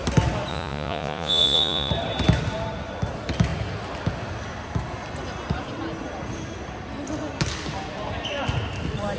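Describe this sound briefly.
A volleyball bouncing on a hardwood sports-hall floor and being struck during play, a series of sharp irregular smacks that echo in the large hall.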